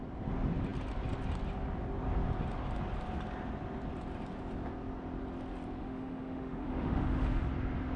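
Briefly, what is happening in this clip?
A steady mechanical hum runs throughout, with wind rumbling on the microphone.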